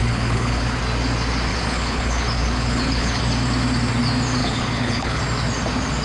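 Outdoor ambience: a steady low hum under faint, high chirping, with one sharp click about five seconds in.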